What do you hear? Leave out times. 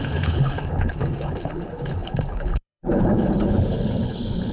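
Scuba diver breathing through a regulator, heard underwater.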